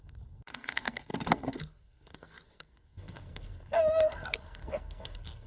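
A herding dog barking as it chases water buffalo: a couple of sharp, high barks, the loudest about three and a half seconds in.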